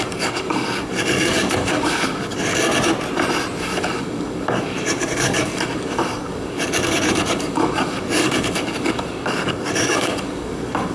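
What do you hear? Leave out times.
Hand chisel paring walnut and curly soft maple, a run of short, irregular scraping cuts that shave off curls.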